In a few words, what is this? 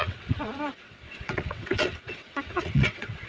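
chicken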